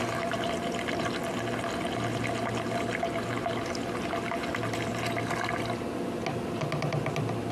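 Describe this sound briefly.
Radiator flush liquid pouring steadily from a plastic bottle through a funnel into a generator's radiator fill neck.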